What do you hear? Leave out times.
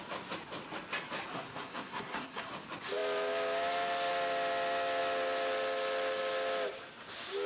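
Steam locomotive running under steam, heard from the cab.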